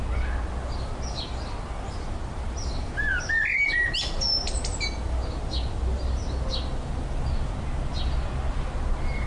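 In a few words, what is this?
bird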